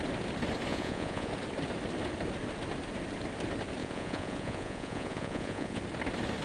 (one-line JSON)
{"title": "Hooker Valley Road, Aoraki Mount Cook National Park, New Zealand - Rain at night inside a van at White Horse Hill Campsite", "date": "2021-06-02 23:41:00", "description": "Night recording of rain, inside a van at campsite nearby Mount Cook.\nZoomH4 in stereo.", "latitude": "-43.72", "longitude": "170.09", "altitude": "772", "timezone": "Pacific/Auckland"}